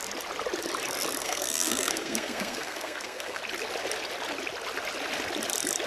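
Spinning reel cranked steadily to wind in a hooked fish, its gears ticking rapidly, over the steady rush of river water.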